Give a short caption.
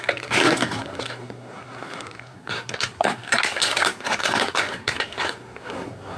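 Toy packaging being worked open by hand and with scissors: an irregular run of crinkling, clicks and scrapes.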